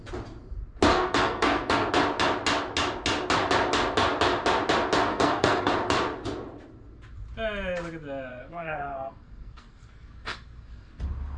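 Fast, even hammer blows on sheet metal, about five a second for some five seconds, each with a bright metallic ring, as a bend is worked into the sheet by hand. A single lighter tap follows a few seconds later.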